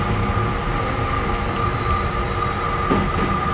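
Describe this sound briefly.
Tokyu 5050-series electric commuter train heard from inside the car as it runs: wheels on rail with a few sharp joint clicks and a steady whine from the traction equipment, over the air conditioning. It gets gradually quieter as the train slows for a station.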